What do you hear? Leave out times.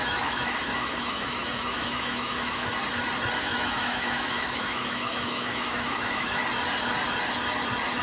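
Heat gun blowing hot air to dry wet watercolour paint.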